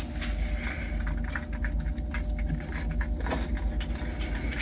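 Steady low hum of a small circulating pump, with faint irregular ticks and patters of water dripping and bubbling down a glass sight tube.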